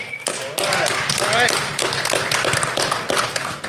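Applause: sharp hand claps about three a second, with cheering and whoops from a crowd in another room.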